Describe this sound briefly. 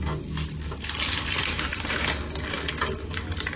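Bundle of dry spaghetti being handled: a quick, irregular run of light clicks and rustles as the stiff strands knock against each other.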